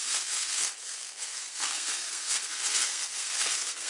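Thin plastic bags crinkling and rustling in gloved hands as pieces of salted pork fat are packed into them.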